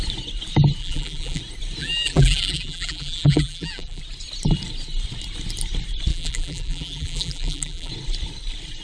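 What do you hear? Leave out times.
Water sloshing and splashing close around a small paddle boat as a wooden paddle is worked, with sharp knocks of the paddle against the hull.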